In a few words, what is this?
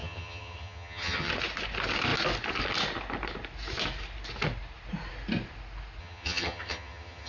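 plastic bag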